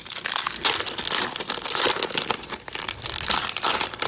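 Silvery foil wrapper of a hockey card pack being torn open and crinkled as the cards are pulled out: a dense run of sharp crackles and rustles.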